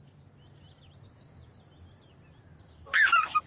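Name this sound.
baby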